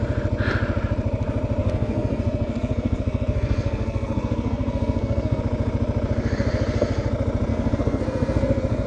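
2009 Kawasaki KLR650's single-cylinder engine running at low speed as the motorcycle rolls along, a steady, even, rapid pulse of firing strokes.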